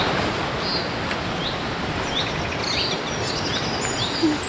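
Forest birds chirping, many short high calls scattered over a steady noisy background, with a single brief thud near the end.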